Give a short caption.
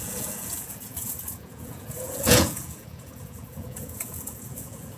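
Vehicle engine running, heard as a rough, noisy phone recording.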